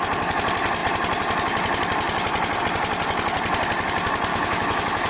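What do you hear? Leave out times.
Single-cylinder 8 hp diesel water-pump engine running steadily with a rapid, even beat, while water gushes from the outlet pipe into the tank.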